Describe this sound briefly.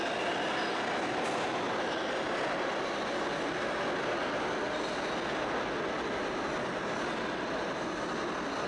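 New York City 7 line subway train running by.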